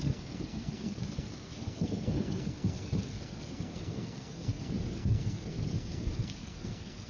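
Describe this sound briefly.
Heavy rain pouring steadily onto the ground.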